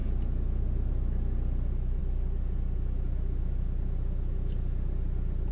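Jeep Wrangler engine running steadily, a low even drone heard from inside the cab.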